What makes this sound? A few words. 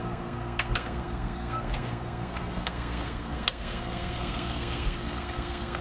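grain pouring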